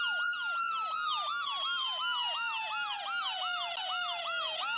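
Smartphone anti-theft app's siren alarm sounding from the phone's speaker: about five quick falling sweeps a second over a long tone that slowly slides down in pitch and jumps back up near the end. It is the alarm set off remotely by an 'alert' text-message command.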